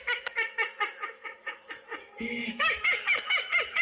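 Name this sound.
laughter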